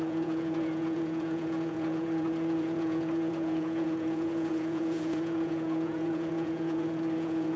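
Vintage wooden threshing machine running at working speed, belt-driven by a tractor: a loud, steady hum at one constant pitch over a rough mechanical rattle.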